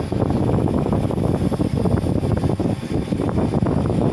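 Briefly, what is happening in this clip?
Nebulizer compressor running steadily during a treatment, a loud continuous mechanical buzz with the hiss of the mist.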